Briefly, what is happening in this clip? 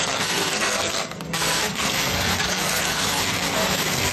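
Tesla coil discharging: a harsh, crackling buzz of sparks arcing through the air.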